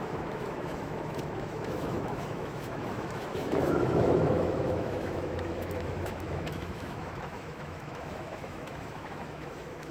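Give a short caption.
Wind buffeting the microphone of a camera carried by a runner, with a low rumble and footfalls underneath.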